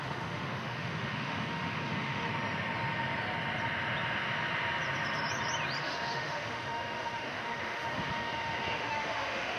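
Boeing 737's twin jet engines running at taxi power, heard from afar: a steady rumble and hiss with a thin steady whine that fades about eight seconds in.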